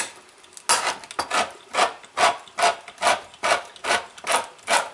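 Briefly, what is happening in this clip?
Handheld crank can opener cutting round the lid of a tin can.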